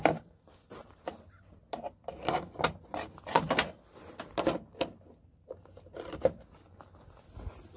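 Hand tools clinking and scraping on metal in a truck's engine bay: pliers and a wrench being handled around the battery and fender, an irregular run of knocks, clanks and rubs.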